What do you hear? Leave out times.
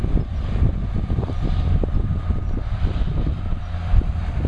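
John Deere tractor's diesel engine running steadily as it pulls a planter across a field.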